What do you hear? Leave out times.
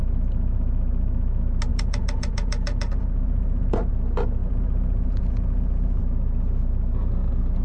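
Semi-truck's diesel engine idling steadily, heard from inside the cab. Over it come light clicks of cookware being handled.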